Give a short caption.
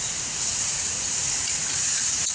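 Hot wok sizzling as vinegar is poured onto meat frying in its rendered fat.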